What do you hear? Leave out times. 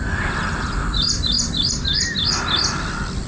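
Small birds chirping in quick runs of short, high chirps.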